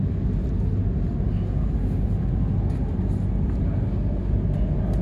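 Running noise heard inside the carriage of a Melbourne HCMT electric suburban train travelling at speed: a steady low rumble of wheels and running gear, with a few faint clicks and a faint whine coming in near the end.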